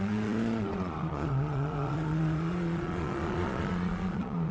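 Mazda Miata's four-cylinder engine accelerating hard on nitrous, heard from inside the car: the revs climb, drop at a gear change about one and a half seconds in, climb again through the next gear, and fall near the end.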